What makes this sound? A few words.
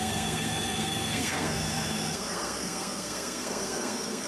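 steam locomotive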